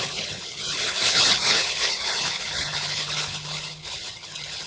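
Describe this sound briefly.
Steady rubbing and scraping noise of hands working craft materials: the clay-covered ball and its styrofoam stand, and a lump of red modelling clay being handled.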